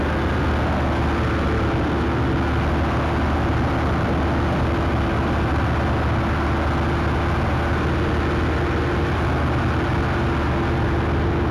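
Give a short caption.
Combine harvester running steadily while harvesting grain: a constant engine and machinery drone with a steady low hum.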